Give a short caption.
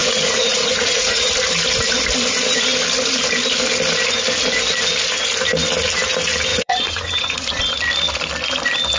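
Fish and potato wedges frying in hot oil in a pot over charcoal, a steady crackling sizzle.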